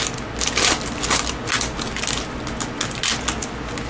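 Foil trading-card pack wrapper being torn open and crinkled by gloved hands: one sharp crackle right at the start, then a scatter of short, softer crinkles and clicks.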